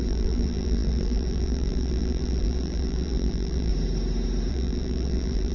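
Car engine idling, a steady low hum heard from inside the cabin, with crickets trilling faintly.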